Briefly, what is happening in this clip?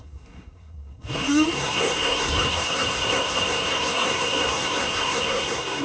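Electric motor of a 24-volt, 350-watt electric dirt bike spinning its raised wheel on the throttle.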